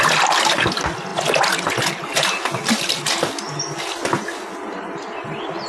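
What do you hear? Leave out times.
Water sloshing and splashing as clothes are washed by hand in a wooden tub.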